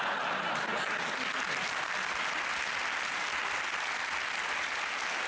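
Studio audience applauding steadily with dense, even clapping.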